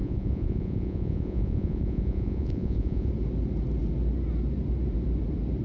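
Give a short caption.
Cabin noise inside an Airbus A321neo airliner climbing after takeoff: a steady low rumble of the engines and the air rushing past, with a few faint clicks.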